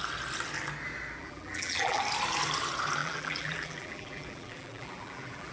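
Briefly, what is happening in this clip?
Amla (gooseberry) juice poured into two tall glasses one after the other, the pitch of the splashing rising as each glass fills.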